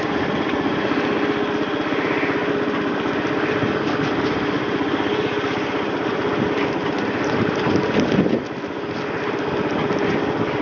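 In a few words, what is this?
motorcycle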